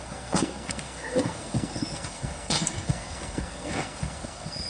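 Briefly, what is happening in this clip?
Horse moving about on sandy ground.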